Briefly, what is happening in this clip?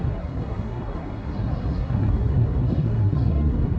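Outdoor street noise.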